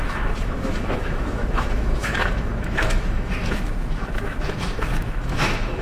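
Careful footsteps on an icy cobblestone street: a few uneven, scattered steps over a low steady rumble.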